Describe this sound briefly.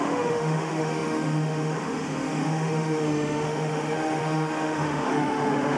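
Kenmore Progressive canister vacuum, with a Panasonic blower motor and an Ametek motor in its power nozzle, running on carpet with a steady whine and hum.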